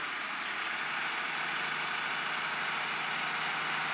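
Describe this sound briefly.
John Deere 8RX 410 tracked tractor's six-cylinder diesel engine running steadily under load while pulling an eight-furrow plough through the soil.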